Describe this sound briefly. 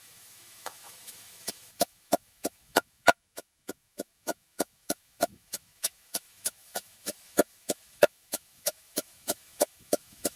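Wooden pestle pounding sliced lemongrass and other aromatics in a large wooden mortar.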